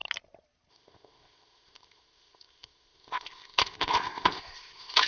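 Water splashing and knocking against a waterproof action-camera housing as it is lifted out of the water with the landing net. After a short burst, it is nearly silent underwater for about three seconds, then several loud splashes and knocks come in quick succession.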